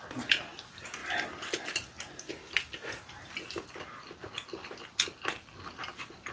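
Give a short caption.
Eating rabokki with chopsticks: chewing and scattered clicks of chopsticks.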